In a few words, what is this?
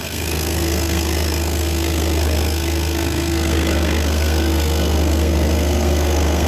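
scroll saw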